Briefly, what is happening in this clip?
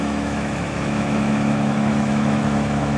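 Four-stroke 8 hp Honda outboard motor running at a steady cruising speed and pushing a small fishing boat along, its hum holding one pitch.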